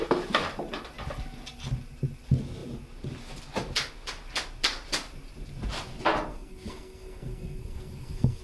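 Footsteps and scattered wooden knocks and clunks in a small room of an old house, with a quick run of five or six sharp clicks about four seconds in.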